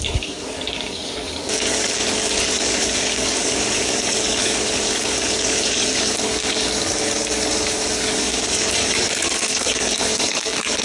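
Breadcrumb-coated chicken pieces sizzling in oil in a frying pan: a steady hiss from about one and a half seconds in, over a faint steady hum. A run of sharp crackles and clicks comes near the end.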